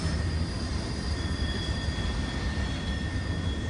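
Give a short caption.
Double-stack intermodal train's well cars rolling past steadily, a low rumble of steel wheels on rail, with thin high wheel squeals coming and going as the cars take the curve.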